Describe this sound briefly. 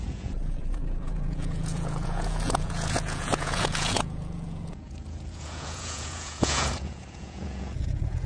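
A car tyre slowly rolling over and crushing objects one after another, including an aerosol deodorant can that bursts and sprays with long hisses. Sharp cracks and snaps come as things give way. The car's engine runs low underneath.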